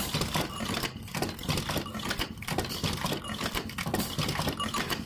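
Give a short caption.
Automatic ball bearing assembly machine running: a dense, steady clatter of rapid metallic clicks and clinks as steel bearings and fixtures move through the stations.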